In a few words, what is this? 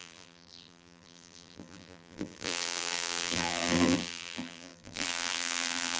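electric drill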